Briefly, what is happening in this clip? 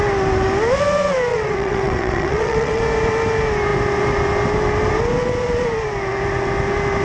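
BrotherHobby Returner R5 2306 2650kv brushless motors of a five-inch FPV quadcopter on a 5S battery, heard from the onboard camera.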